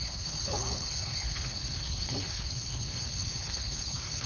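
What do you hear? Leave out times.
Steady, high-pitched insect chorus over a low rumble.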